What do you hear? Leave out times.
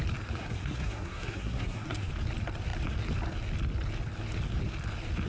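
Wind buffeting the microphone over the rolling noise of a knobby Maxxis Minion DHR II 29x2.6 mountain-bike tyre on gravel, steady and unbroken.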